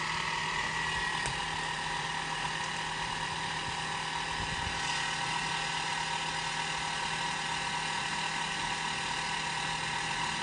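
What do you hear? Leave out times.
Motor-driven potter's wheel running at a constant speed: a steady motor hum and whir that starts just after the opening and holds unchanged.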